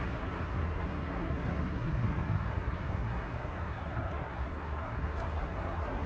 Highway Far Perspective
Cars, Far, Highway, Motorway, Perspective, Road, traffic